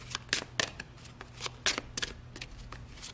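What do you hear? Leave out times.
A tarot deck shuffled by hand: a run of soft, irregular card snaps and flicks.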